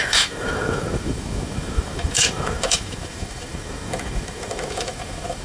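A few faint, scattered clicks and taps of a small hand tool and screws handled at the corner of a 3D printer's heated bed, with quiet stretches between. The sharpest click comes about two and a half seconds in.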